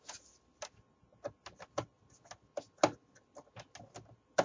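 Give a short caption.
Irregular plastic clicks, knocks and rattles from a plastic toy M16A4 rifle being handled on a wooden table, its magazine and parts being worked by hand.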